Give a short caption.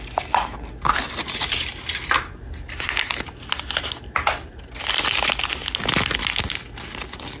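Toy blind-bag packaging being torn open and crinkled by hand. The rustling and crackling comes in several bursts, with short quieter pauses between them.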